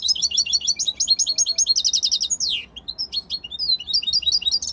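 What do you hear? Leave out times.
Male European goldfinch singing.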